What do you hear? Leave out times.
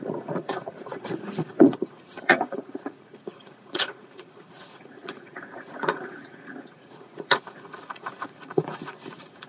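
Eating at a table: a metal fork clicking and scraping on a ceramic plate, with quiet chewing, in scattered small taps.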